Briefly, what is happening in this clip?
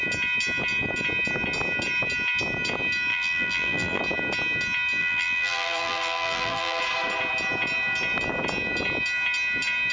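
Union Pacific double-stack intermodal freight train led by EMD SD70M diesel locomotives, approaching with its diesels running and wheels on the rails.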